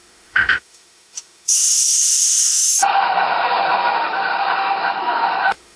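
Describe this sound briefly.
A handheld power saw cutting a board in two loud, hissing bursts that cut off suddenly, with a short knock between them.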